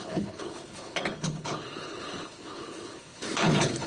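Wire fitting brush scraping around the inside of a copper elbow fitting, cleaning it for soldering, in short bouts of strokes. Near the end a copper pipe is pushed into the fitting with a louder scrape of metal on metal.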